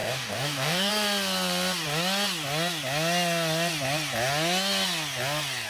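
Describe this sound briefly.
Two-stroke chainsaw running at high revs, cutting into the base of a tree trunk.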